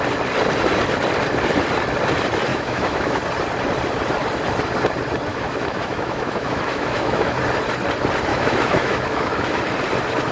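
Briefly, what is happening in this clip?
Motorcycle engine running steadily on the move, with wind rushing over the microphone.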